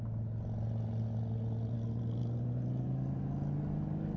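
Honda Goldwing GL1500's flat-six engine cruising at highway speed, a steady drone whose pitch creeps up slightly.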